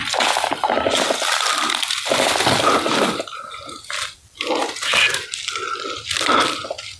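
Dry leaves and brush crunching and rustling underfoot in irregular spurts, with short pauses.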